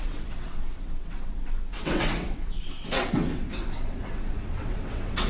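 Automatic glass sliding doors of a 1993 Tepper diagonal traction elevator car opening at a landing: a few clicks and a sharp clack about three seconds in, then a steady low hum as the doors open.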